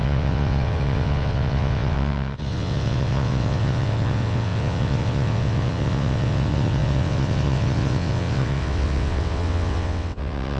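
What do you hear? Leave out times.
Allis-Chalmers D17 tractor engine running steadily under load as its front loader pushes a pile of hay.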